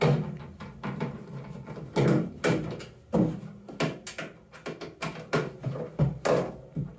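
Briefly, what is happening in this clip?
Microwave oven's sheet-metal outer cover being tapped and knocked into place, an irregular run of sharp knocks and clunks with short pauses between them, to seat the cover further onto the frame.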